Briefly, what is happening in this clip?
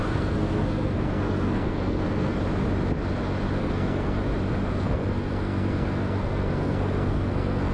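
Yamaha Mio scooter's single-cylinder four-stroke engine running steadily while riding.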